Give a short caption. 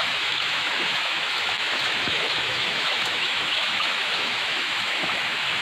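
Steady trickle of running water around a flooded rice paddy, with a few faint splashes as seedlings are pushed into the muddy water.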